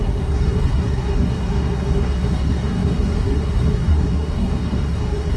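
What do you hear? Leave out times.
Steady low rumble of a car's engine and tyres heard from inside the cabin while driving.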